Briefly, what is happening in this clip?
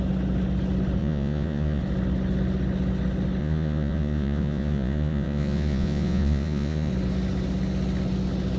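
An engine idling steadily: a constant low hum that holds one pitch throughout.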